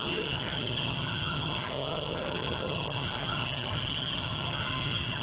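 Repeated short chirping calls with two quick rising trills, over a steady low hum.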